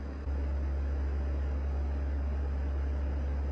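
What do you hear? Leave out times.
Electromagnetic sound installation of analog tone generators and vibrating electromagnet kits: a loud, steady low hum under a hissing wash of noise.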